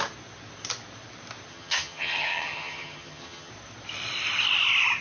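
Plastic toy morpher being handled as a Power Coin is pushed in and twisted: a few sharp plastic clicks, the sharpest about two seconds in, then two scraping, ratchet-like rasps, the second longer and louder, ending about five seconds in.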